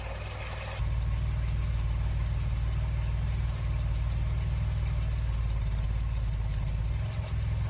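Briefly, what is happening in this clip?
DeLorean DMC-12's PRV V6 engine idling steadily, heard from under the car, with a slight blow from the exhaust that the owner takes for a small exhaust leak.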